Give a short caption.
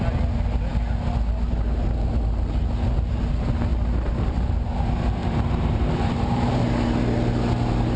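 Steady drone of a small jump plane's engine heard inside the cabin, with wind noise on the microphone.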